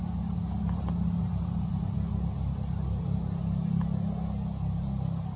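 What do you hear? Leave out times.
Low, steady rumble of a motor vehicle engine running, with a few faint clicks.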